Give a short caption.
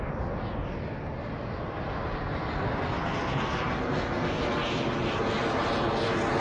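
F-18 fighter jet passing low overhead, its twin jet engines making a loud, sustained noise with a hollow, sweeping tone that dips and rises as it passes.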